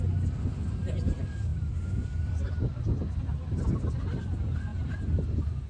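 Longtail boat's inboard engine running steadily with a deep rumble, with a thin wavering high tone heard over it twice.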